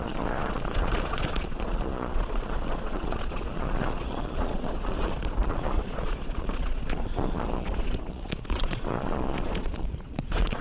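Wind buffeting the camera microphone over the rumble of a mountain bike's tyres on a gravel trail at speed, with sharp knocks and rattles from the bike over bumps, a few louder ones in the second half.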